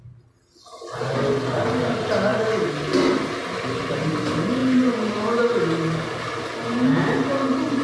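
People's voices over a steady rushing noise, both coming in suddenly about half a second in after a near-quiet start.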